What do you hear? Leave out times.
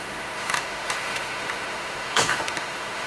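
Scattered light clicks and knocks of handwork with tools and materials.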